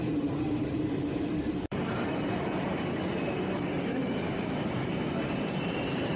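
Metro train running: a steady rail rumble with a faint high squeal, broken by a brief sudden gap about one and a half seconds in.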